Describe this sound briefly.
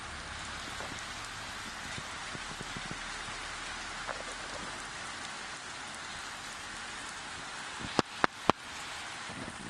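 Steady rainfall, an even hiss with scattered drops ticking.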